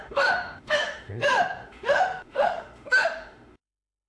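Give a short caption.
A woman hiccuping loudly and repeatedly.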